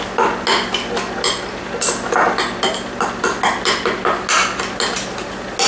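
A utensil clinking against a small glass bowl in quick, light taps, about three a second, as dry seasoning is stirred together, with a louder knock near the end.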